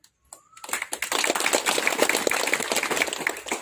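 A small crowd applauding. The clapping starts about a second in and lasts about three seconds.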